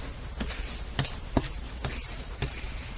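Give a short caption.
Flux brush dabbing flux onto the copper-foiled seams of a stained-glass panel: light, irregular taps and ticks over a low steady hum.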